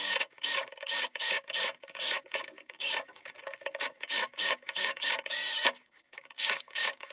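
Quick, uneven strokes of a hand tool rasping and scraping against wood, roughly two a second, as the wood left between a ring of drilled holes is worked away to clear a round opening in a wooden lid.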